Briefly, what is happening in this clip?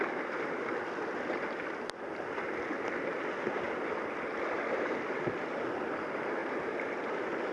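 Whitewater of a mountain river running at fairly high water, rushing steadily around a kayak.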